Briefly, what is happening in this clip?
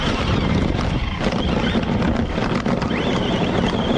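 On-board running noise of a Yokomo YZ-2T electric RC stadium truck driving on dirt: a steady rush of wind and tyre and drivetrain noise, with a faint motor whine that rises and falls with the throttle, as heard from a camera mounted on the truck.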